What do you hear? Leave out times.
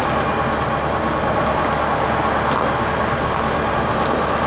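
Heavy diesel engine running steadily at raised revs.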